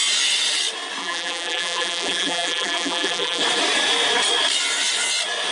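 Bench-grinder motor running with a steady high whine and hiss while a knife's bone handle is worked against its wheel. The sound changes abruptly about half a second in and again near the end.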